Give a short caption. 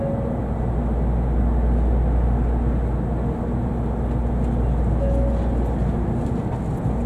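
Steady low hum and rumble inside a stationary N700 Shinkansen passenger car standing at a station platform.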